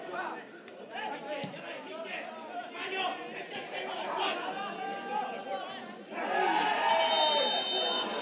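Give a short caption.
Players and spectators shouting and calling across an outdoor football pitch, several voices overlapping.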